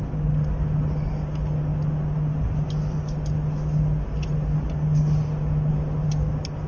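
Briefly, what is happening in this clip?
Steady low engine hum with a deep rumble underneath, aboard a car ferry as it docks. A few faint clicks and rattles sit on top.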